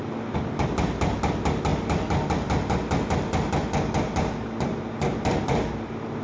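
Small body hammer tapping lightly and quickly on a sheet-metal door panel, about five taps a second, working down stretched metal around a dent. A short pause near the end, then a few more taps before it stops.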